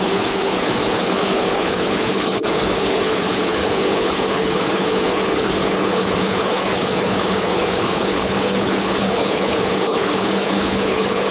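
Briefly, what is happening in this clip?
Electric centrifugal water pumps of an aquarium life support filtration system running, a steady mechanical drone with a low hum.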